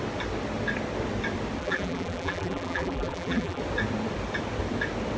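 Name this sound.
ticking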